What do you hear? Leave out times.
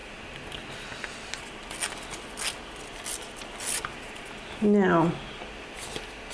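A piece of dictionary-page paper being handled and torn by hand, in short scattered crackles and rips.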